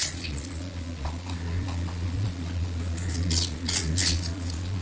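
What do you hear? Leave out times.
Rabbit biting and chewing a crisp slice of fruit.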